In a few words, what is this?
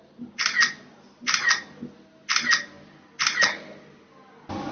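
camera shutter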